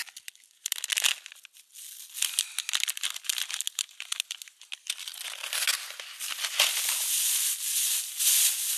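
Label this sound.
plastic bag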